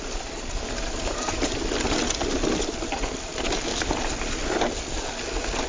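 Mountain bike riding down a rough dirt trail: knobby tyres rolling over dirt and stones, with a steady clatter of small knocks and rattles from the bike, and a constant low rumble of wind on the microphone.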